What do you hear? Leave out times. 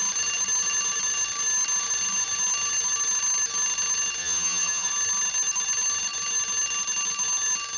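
An alarm ringing.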